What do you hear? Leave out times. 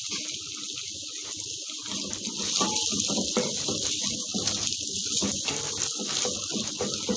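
Sliced onions and ginger-garlic paste sizzling in hot oil in an enamel pot, with a steady hiss.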